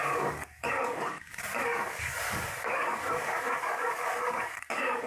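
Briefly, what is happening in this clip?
A metal ladle stirring and scraping around a frying pan of watery soy-sauce and sugar sauce on the stove. A few light clicks come first.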